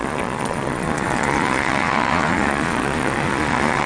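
Road traffic crossing the bridge: a steady rush of passing cars' tyres and engines, swelling a little about halfway through and again near the end.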